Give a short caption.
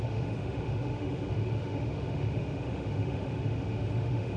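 Steady mechanical hum, unchanging and fairly loud.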